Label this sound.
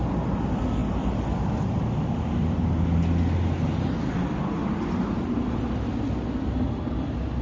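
traffic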